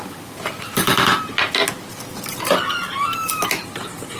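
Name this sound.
knocks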